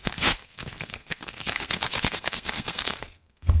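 A sheet of paper being torn and crumpled by hand right at the microphone: a dense run of close, crisp crackles and rips. Near the end there is a brief pause, then a low rumble.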